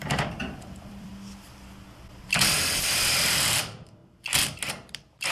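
Hercules HCB84B 20V brushless 1/2-inch impact wrench breaking loose a hitch-ball nut torqued to 200 ft-lb. The motor hums steadily for two or three seconds, then the wrench hammers in one loud, dense burst of just over a second, followed by a few short bursts near the end as the nut comes free.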